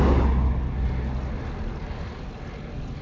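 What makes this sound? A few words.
wind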